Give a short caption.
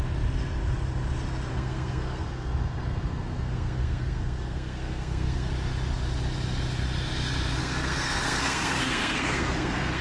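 A vehicle's engine running steadily on the road, with road noise.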